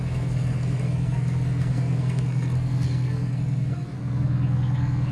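Mazda Eunos Roadster (NA Miata) four-cylinder engine idling steadily at its exhaust, freshly started from cold. The level dips briefly about three and a half seconds in, then holds.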